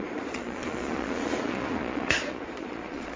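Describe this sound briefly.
Scissors cutting paper.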